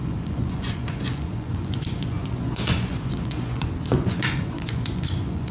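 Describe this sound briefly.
LEGO plastic bricks clicking as they are pressed and snapped together by hand.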